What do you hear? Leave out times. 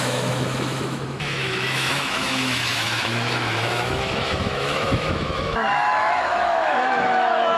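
Rally cars driving hard past the camera one after another, engines revving up and dropping back between gear changes, with tyre and road noise; the sound changes abruptly several times as one car gives way to the next.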